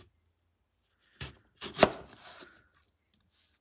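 Chef's knife slicing lengthwise through a peeled green plantain and knocking on a wooden cutting board: a few sharp knocks, the loudest about two seconds in, with a short scrape after it.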